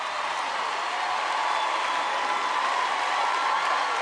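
Studio audience applauding and cheering, a steady wash of clapping that grows slightly louder.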